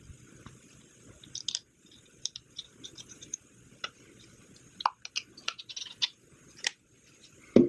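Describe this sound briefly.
Plastic bags and paper wrapping crinkling and rustling as they are handled while drone parts are unpacked.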